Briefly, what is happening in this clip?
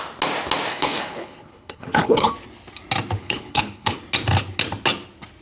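Farrier's rasp filing a horse's hoof wall.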